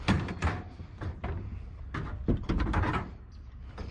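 Heavy chairs being handled and moved, giving a string of irregular knocks and clunks.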